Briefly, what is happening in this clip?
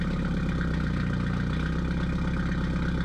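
BMW 428i Gran Coupe's N20 turbocharged four-cylinder idling, heard from behind its exhaust tips on an exhaust fitted with a DPW cutout.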